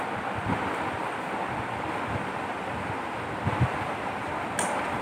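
Steady background hiss, with a few soft knocks a little past the middle and a sharp click about four and a half seconds in.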